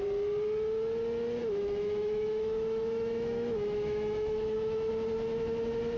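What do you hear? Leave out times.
Sport motorcycle engine under hard acceleration at high revs, its pitch climbing between upshifts and dropping sharply at each of about five gear changes, over a steady rush of wind.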